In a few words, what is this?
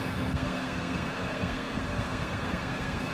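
fire engine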